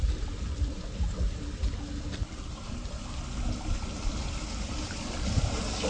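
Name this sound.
storm drain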